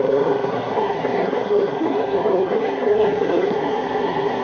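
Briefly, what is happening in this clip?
A vehicle engine runs steadily while driving along a rough lane.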